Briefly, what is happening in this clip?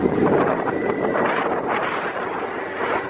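Wind rushing over the microphone and rolling noise while riding fast along a street.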